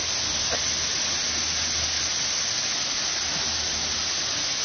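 Steady rush of a nearby waterfall: an even, hissing roar that holds at one level throughout.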